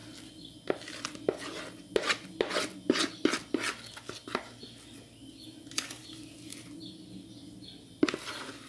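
Spatula scraping and knocking against a mixing bowl as thick cake batter is scraped out into a round metal cake pan: a run of sharp knocks and scrapes, densest about two to four seconds in, with a few more later and one loud knock near the end.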